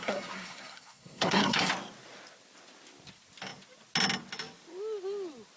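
Loud knocks and clatter in an aluminum boat, four of them, the loudest about one and a half seconds in, while a northern pike is being landed and a stick is swung. Near the end comes a short two-note call that rises and falls twice.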